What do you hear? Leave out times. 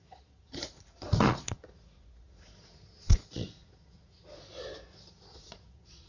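Cardboard product box being handled and moved.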